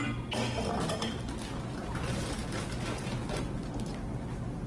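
A utensil clinks against a bowl, then scrapes and stirs around it in a steady, scratchy run, mixing flour into bolinho de chuva batter.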